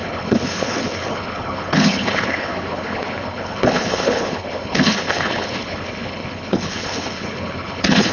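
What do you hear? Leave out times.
A multi-shot consumer fireworks cake firing.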